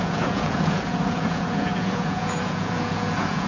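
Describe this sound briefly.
Diesel engine of a Hitachi hydraulic excavator running steadily under load as it digs and swings buckets of soil.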